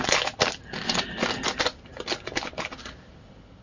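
Small plastic zip-lock bag crinkling and rustling as fingers open it and pull out a tiny resin figure. A faint run of crackles that stops about three seconds in.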